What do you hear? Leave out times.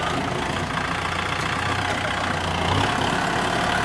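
Kubota M6040 SU tractor's diesel engine running under load as its front blade pushes soil.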